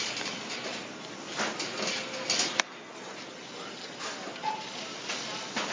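Store background noise with faint chatter and phone handling rustle, and a sharp click about halfway through, after which it is a little quieter.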